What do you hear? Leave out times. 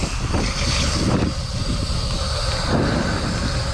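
Wind rushing over the microphone of a camera on a BMX bike riding a track at speed, with tyre noise and knocks and rattles over the jumps.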